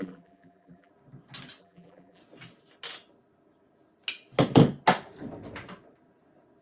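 Ethernet patch cable plugs clicking and rattling as they are handled and pushed into a network switch's ports: a scatter of light clicks and knocks, loudest in a quick cluster about four to five seconds in.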